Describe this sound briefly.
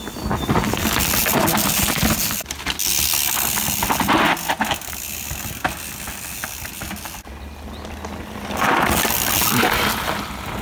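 Mountain bikes riding past on a dirt trail, their tyres rushing over dirt and roots. This happens several times.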